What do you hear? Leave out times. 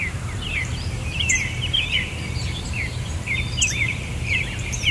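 A chorus of many small birds chirping and twittering without a break, over a steady low rumble.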